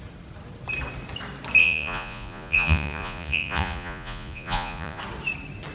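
Table tennis rally: the ball clicks sharply off the bats and the table about ten times at an uneven pace, each hit ringing briefly and echoing in a large sports hall.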